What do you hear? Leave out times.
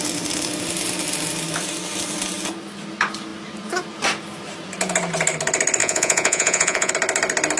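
Electric arc welding on a steel shaft held in a lathe chuck.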